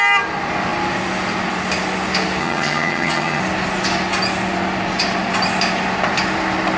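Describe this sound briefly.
Diesel engines of Volvo excavators and tipper trucks running steadily while digging and loading soil, with a few sharp thuds as loads drop into the trucks' steel bodies.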